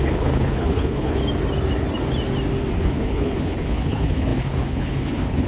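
Ferry engine running with a steady low hum, with faint short high chirps repeating above it.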